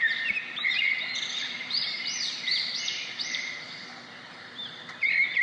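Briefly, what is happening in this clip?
Small birds singing.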